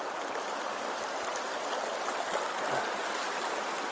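Shallow river running over rocks in a riffle: a steady, even rush of water.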